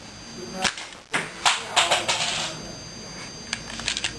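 Plastic clicks and rattles of a Lego brick bolt-action pistol being handled up close, loudest in a busy cluster about one and a half seconds in, then a few separate sharp clicks near the end.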